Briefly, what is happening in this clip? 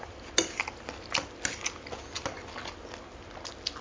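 A person eating: biting and chewing food with crunches, mixed with short clicks of cutlery against dishes, at irregular intervals.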